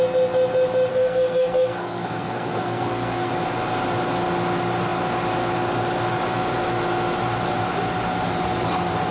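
MTR M-Train door-closing warning beeping rapidly, about four beeps a second, and stopping about two seconds in. It is followed by the train's steady hum with a few held tones.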